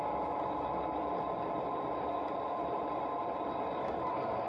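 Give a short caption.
Motorcycle engine running steadily at cruising speed on the open highway, heard from the bike carrying the camera.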